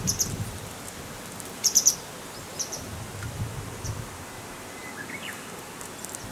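Small birds chirping, short high calls in a few brief clusters, the loudest about one and a half seconds in, over a low rumble that comes and goes.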